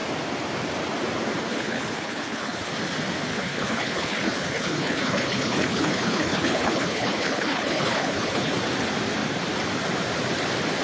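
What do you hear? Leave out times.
Sea surf washing and breaking over a rocky shore: a steady rush of water that swells and eases a few times.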